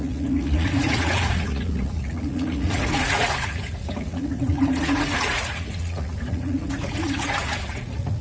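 LG 18 kg washing machine agitating during its rinse cycle: water sloshing in the drum with a short motor hum, in strokes about every two seconds.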